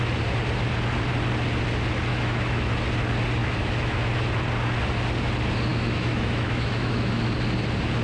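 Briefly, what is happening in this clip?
Light floatplane's propeller engine running steadily in level flight, a constant low drone with the rush of air over an outside-mounted camera.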